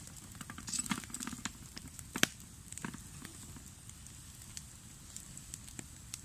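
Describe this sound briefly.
Wood campfire crackling with sharp, irregular pops.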